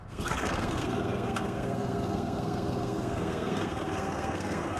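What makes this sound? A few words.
aerator engine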